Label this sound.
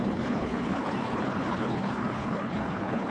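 traffic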